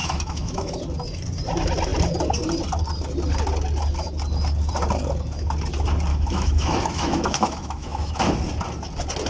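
Caged domestic pigeons cooing, with scattered short rustles and knocks from a pigeon being handled.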